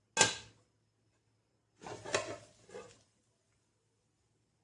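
A plate set down on the counter with a single knock, then about two seconds in a second and a half of light scraping and knocks as the cooked Spanish omelette is slid out of the non-stick pan onto the plate.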